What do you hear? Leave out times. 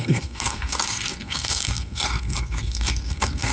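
Glue-and-borax slime being stirred with a spoon in a styrofoam bowl and worked by hand: a run of irregular short scraping and crackling strokes.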